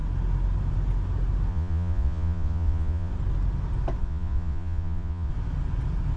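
Vehicle interior noise while driving slowly on a dirt track: a steady low engine-and-tyre rumble heard from inside the cab, with one short sharp click about four seconds in.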